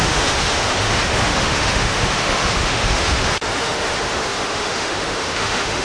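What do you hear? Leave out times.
Rough inlet water rushing and breaking.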